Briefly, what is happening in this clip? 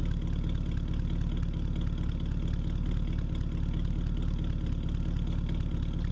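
1917 Hudson Super-Six inline six-cylinder engine idling steadily, heard close at the exhaust tailpipe.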